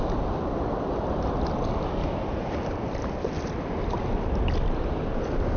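Steady rushing noise of moving water, with wind on the microphone. A brief pitched call with several overtones sounds near the end.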